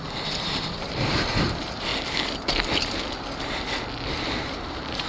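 Mountain bike rolling fast over a packed-dirt singletrack: a steady rush of tyre noise and bike rattle with wind on the microphone, and a quick cluster of sharp clicks about two seconds in.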